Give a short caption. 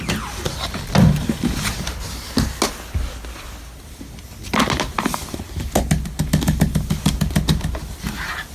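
Paperback books being handled and moved about on a table.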